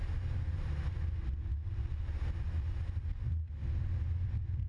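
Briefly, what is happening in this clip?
Subaru WRX's turbocharged flat-four engine working hard through an autocross course, its revs rising and falling through the corners, over a deep, steady rumble.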